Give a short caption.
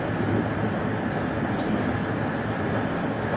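Steady rumbling of an electric tram in motion, heard from inside the car.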